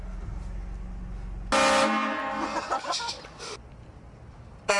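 Vehicle-mounted air train horn blasting a loud chord of several notes. It starts suddenly about one and a half seconds in and dies away over the next two seconds, then blasts again near the end. A low, steady engine hum runs under the first part.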